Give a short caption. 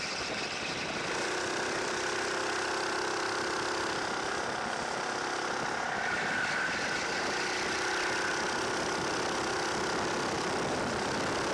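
Kart engine running hard and close to the microphone, its note rising and falling as the throttle is opened and lifted through the laps.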